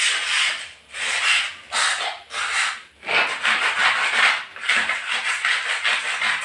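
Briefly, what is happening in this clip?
Plastic scraper scraping dried cement off ceramic floor tiles in repeated strokes.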